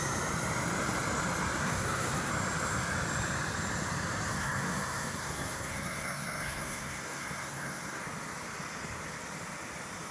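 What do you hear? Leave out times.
JetCat P160 model turbine engine running with a steady high-pitched whine and rush.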